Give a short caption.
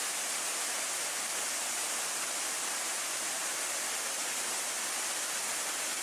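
Waterfall pouring down a rock face: a loud, steady rush of falling water.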